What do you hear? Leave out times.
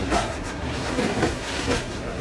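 Goods train wagons rolling directly overhead, heard from between the rails: a loud, steady rumble of steel wheels on the track, with a continual irregular clatter of clanks as the wheels cross the rail joints.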